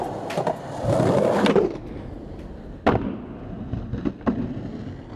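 Skateboard wheels rolling on hard ground, with a louder scrape lasting under a second about a second in. A sharp board snap or landing clap follows about three seconds in, then two lighter knocks.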